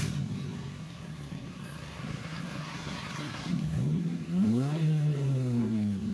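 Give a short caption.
Daihatsu Gran Max pickup's engine running through a newly fitted racing muffler.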